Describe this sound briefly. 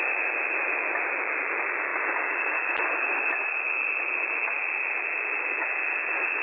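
Shortwave receiver in upper-sideband mode putting out the unidentified signal nicknamed "The Alarm": a steady, filtered rush of noise with faint ticks at a regular pace.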